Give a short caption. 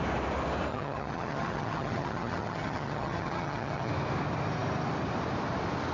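Road traffic with a city bus engine running as it pulls away.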